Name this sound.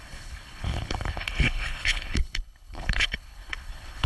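lightsaber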